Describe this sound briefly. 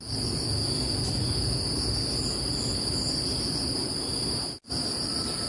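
Insects chirring steadily in two high, unbroken tones.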